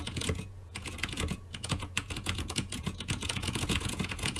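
Typing on a computer keyboard: a fast, uneven run of keystrokes with a couple of brief pauses, stopping just before the end.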